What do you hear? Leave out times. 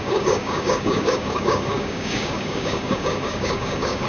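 Jeweller's piercing saw cutting through a metal ring shank.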